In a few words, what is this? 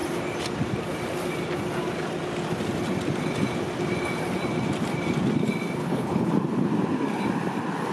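road traffic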